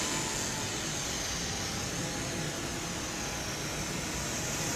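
Tiny electric motor and propeller of an Ares Tiger Moth 75 ultra-micro RC plane running with a steady high-pitched whine and hiss.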